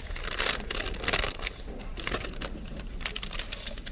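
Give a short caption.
Paper rustling and crinkling close to a lectern microphone: a run of irregular crackly clicks, over a steady low mains hum.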